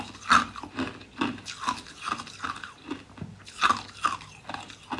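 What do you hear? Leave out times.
Crushed ice being bitten and chewed: a dense, uneven run of sharp crunches, with a few louder bites.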